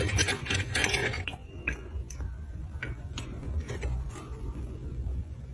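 Crackling and clicking of a pizza being cut with a pizza cutter wheel: a dense run of crisp crunches at first, then scattered lighter ticks.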